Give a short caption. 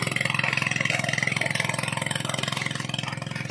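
A fishing boat's engine idling with a fast, even beat.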